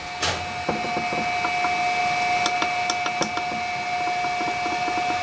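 Three-phase motor from a mid-to-late-1990s Simpson washing machine running on a variable frequency drive. A steady high whine sets in under half a second in and holds, with a few light ticks about halfway through.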